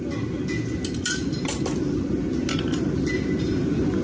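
Farrier's steel tools and horseshoes clinking: a few scattered sharp metal taps and clinks, the loudest about a second in, over a steady low rumble that grows louder near the end.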